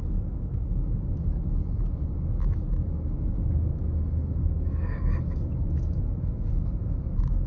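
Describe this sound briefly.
Inside a moving car's cabin: the steady low rumble of tyres and engine on a rough paved road.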